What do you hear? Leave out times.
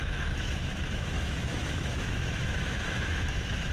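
Cruiser motorcycle engine running steadily at cruising speed, with wind rushing over the microphone.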